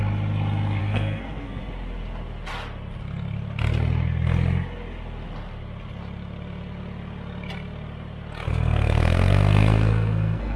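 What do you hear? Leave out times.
John Deere 1020 tractor's three-cylinder engine running as the tractor drives, getting louder and softer in stretches.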